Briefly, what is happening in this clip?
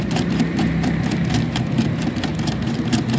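Screwdriver working the terminal screws of miniature circuit breakers: irregular small clicks and scrapes of metal on plastic.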